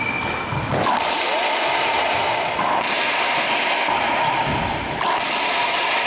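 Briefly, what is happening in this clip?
Racquetball rally.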